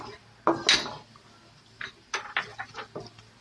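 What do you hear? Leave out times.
Wooden spatula stirring a thick masala gravy in a non-stick wok, knocking and scraping against the pan in irregular clacks.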